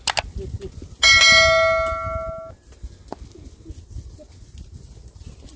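A bell-like metallic ring, struck once about a second in, fading for about a second and a half and then cutting off suddenly; it is the loudest sound. A sharp click comes just before it, and there is a low rustling underneath.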